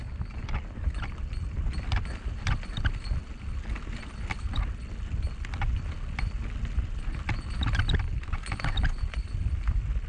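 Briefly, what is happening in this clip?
Mountain bike rolling fast down a dirt singletrack: tyres on dirt and the bike's chain and frame rattling, with many quick clicks and knocks over the bumps, over a steady low rumble.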